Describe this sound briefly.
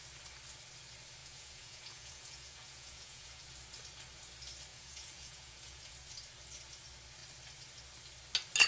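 Food sizzling in a hot pan.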